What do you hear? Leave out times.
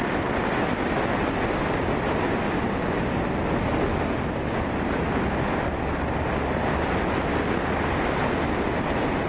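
Steady rush of wind and road noise from a moving vehicle, heard on a mounted action camera's microphone.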